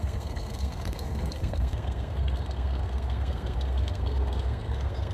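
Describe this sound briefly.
Wind buffeting the microphone.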